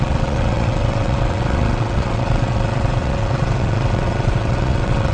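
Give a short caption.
An engine running steadily, an even mechanical drone with a strong low hum.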